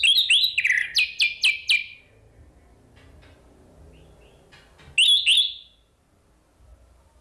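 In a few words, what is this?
thrush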